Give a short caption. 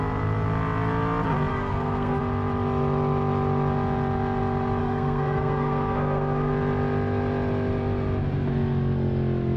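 Yamaha MT-10's crossplane inline-four (CP4) engine heard from on the bike as it is ridden, the revs rising and falling.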